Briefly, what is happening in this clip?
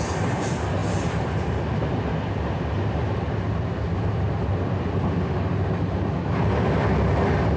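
Passenger express train running at speed, heard from a coach window: a steady rumble of wheels on rail mixed with rushing air.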